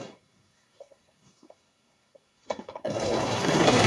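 Electric domestic sewing machine stitching a seam. It stops about half a second in, leaving a quiet pause with a few faint clicks, then starts up again just before three seconds in and runs steadily.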